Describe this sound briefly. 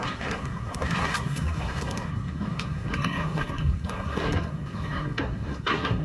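Wind buffeting the microphone over a low steady rumble.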